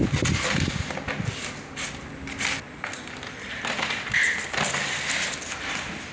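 Plastic laundry basket knocking and scraping on a tiled floor as cats play inside it, with a quick run of dull low knocks in the first second, then faint rustling. A brief high chirp about four seconds in.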